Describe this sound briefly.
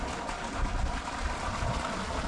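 Pumped water gushing steadily into a fishpond.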